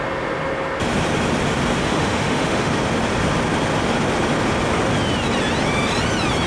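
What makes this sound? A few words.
city ambience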